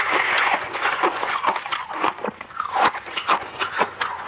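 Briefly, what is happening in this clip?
Hard refrozen ice being bitten and chewed.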